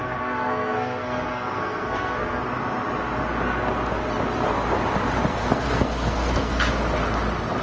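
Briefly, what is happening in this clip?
Hennessey-tuned Corvette ZR1's supercharged V8 running at a steady note with a deep rumble.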